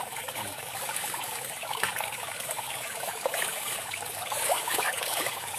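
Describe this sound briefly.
Steady trickle of water running into an aquaponics fish pond, with faint scattered ticks.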